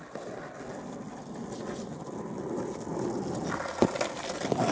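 Skateboard wheels rolling on rough asphalt, growing louder as the board comes closer. A sharp clack comes about four seconds in and another shortly after, then the sound cuts off suddenly.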